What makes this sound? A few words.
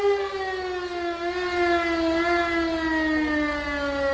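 siren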